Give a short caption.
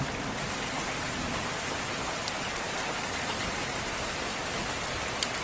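Steady heavy rain with deep rolling thunder rumbling in a few times.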